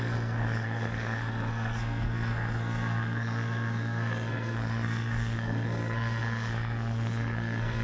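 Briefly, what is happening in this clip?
OLIVER 1850 tractor's diesel engine running steadily under load while pulling a chisel plow through the soil, a constant low engine hum.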